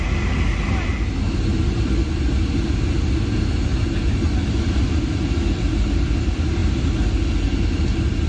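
Cabin noise of a Boeing 737-800 on short final: the steady rumble of its CFM56 engines and the airflow, heard from a window seat over the wing. A higher whine stops about a second in.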